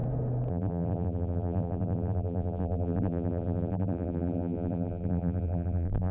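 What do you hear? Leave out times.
Segway Ninebot Max G30LP electric scooter being ridden: a steady rumble with a pitched hum that slides down and back up several times, and scattered small knocks.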